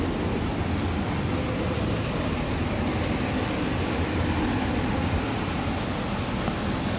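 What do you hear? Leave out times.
Steady whirring of a greenhouse air-circulation fan with a faint hum, heavy in the low end.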